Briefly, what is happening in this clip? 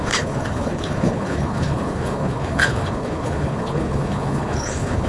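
German Shepherd puppy mouthing and chewing a piece of raw meat: mostly very faint.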